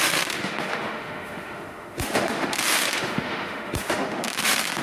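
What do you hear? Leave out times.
Fireworks display.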